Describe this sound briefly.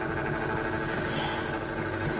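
Steady hum of a small electric motor turning a display turntable.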